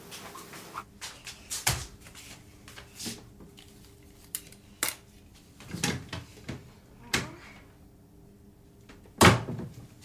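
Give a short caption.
Knocks and clatter of a child rummaging through a cabinet and its drawers.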